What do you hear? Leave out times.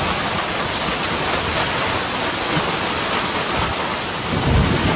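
Heavy rain pouring down steadily.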